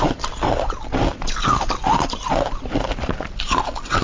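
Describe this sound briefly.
Ice being bitten and chewed close to a lapel microphone: a dense, continuous run of sharp crunches and cracks as the ice breaks between the teeth.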